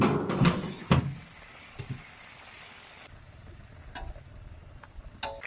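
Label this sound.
metal cookware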